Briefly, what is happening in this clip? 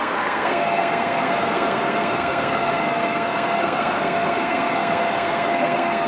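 Jet aircraft in flight.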